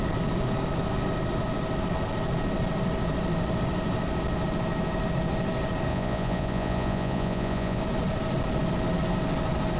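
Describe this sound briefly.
Helicopter in flight heard from inside the cabin: a loud, steady rotor and engine drone with a constant whine.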